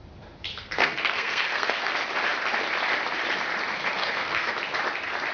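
Audience applauding, starting about half a second in and continuing steadily.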